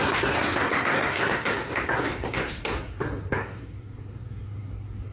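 Audience applauding a speaker to the floor, the clapping thinning out and stopping about three and a half seconds in, leaving only a low steady hum.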